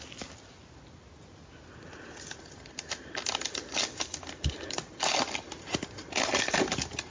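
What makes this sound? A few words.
card pack wrapper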